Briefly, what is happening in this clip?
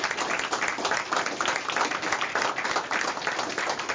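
A small group of people applauding, many hands clapping quickly and overlapping.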